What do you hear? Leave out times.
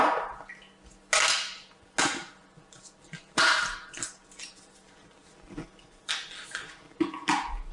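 Knocks and clicks as a personal blender cup is capped and set on its motor base.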